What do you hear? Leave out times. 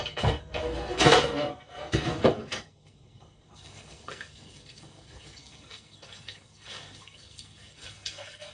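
Dishes being washed by hand at a kitchen sink.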